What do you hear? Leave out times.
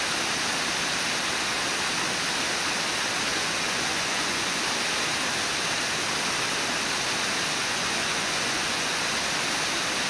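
Steady rush of water pouring over Brooks Falls, an even hiss that does not change.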